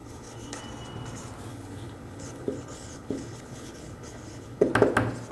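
Marker pen writing on a whiteboard: soft scratchy strokes, with a brief squeak about a second in and a few sharper, louder strokes near the end.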